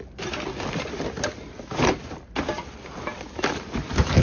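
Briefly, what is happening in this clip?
Rummaging through a plastic wheelie bin full of rubbish.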